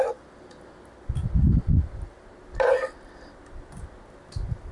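Kitchen utensil knocking in a baking pan while food is spread around it: two sharp clacks about three seconds apart, with dull low thumps between them.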